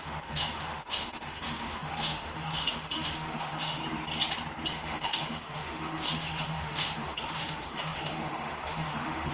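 Metal hand tools clicking and clinking on engine bolts while parts are unbolted from a Honda XR50's small single-cylinder engine: short sharp clicks about twice a second, unevenly spaced, over a steady low hum.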